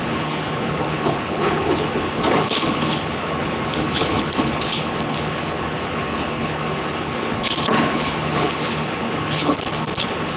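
Soft rustling and crackling of evergreen sprigs and dried moss being handled and pressed onto a wreath frame, with scattered light clicks and one sharper click about seven and a half seconds in.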